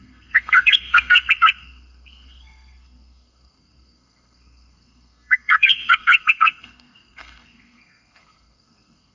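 Caged decoy bulbul singing two short bursts of about eight quick notes each, the bursts about five seconds apart.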